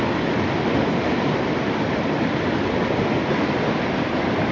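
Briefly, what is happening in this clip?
River whitewater rushing over rocks at close range at a small waterfall's rapids: a loud, steady, unbroken rush of water.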